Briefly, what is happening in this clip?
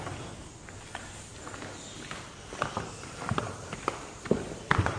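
Footsteps of people in flip-flops on wooden boards and cave rock: scattered, irregular clicks and knocks.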